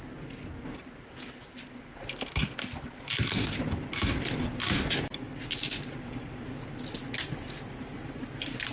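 A cucumber crushed under the palm on a wooden cutting board, cracking with several sharp snaps about two and a half to four and a half seconds in. It is then torn into pieces by hand with a few fainter crisp snaps.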